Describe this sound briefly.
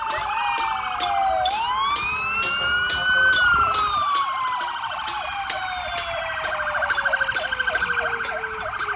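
Several emergency-vehicle sirens sounding at once as a procession passes.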